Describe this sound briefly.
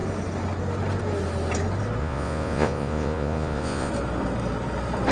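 Tractor engine running steadily and changing pitch as it pushes a V-plow blade through snow.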